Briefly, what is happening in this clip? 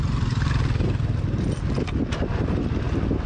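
Honda XRM 125 Fi's single-cylinder four-stroke engine running steadily as the motorcycle is ridden downhill over a rough dirt and gravel road, with tyre and road noise and wind on the microphone.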